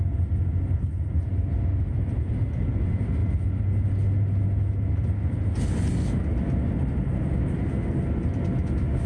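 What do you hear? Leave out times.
Cabin noise of a Boeing 787-9 on its takeoff roll and climb-out: a loud, steady low rumble from the engines at takeoff thrust and the wheels on the runway, easing somewhat after lift-off.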